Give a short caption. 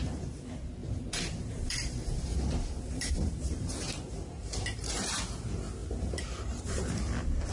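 A plastic spoon scooping salt from a bowl and tapping and scraping on a block of ice in a metal tray. It makes scattered light clicks and scrapes at an irregular pace.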